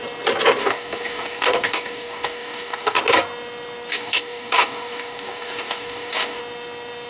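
Hard plastic parts of an Aerogarden being fitted back together: scattered clicks and knocks as the pump tower, deck and lid are set and snapped onto the water bowl. A faint steady hum runs underneath.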